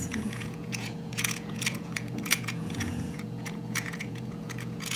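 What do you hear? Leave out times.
Irregular small plastic clicks and snaps as the pieces of a red plastic Smashers smash ball are handled, fitted together and pressed closed by hand.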